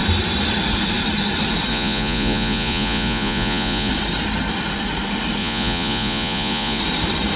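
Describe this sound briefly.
BR Standard Class 4 steam locomotive 76079 hissing steadily as it stands and moves about with its coaches.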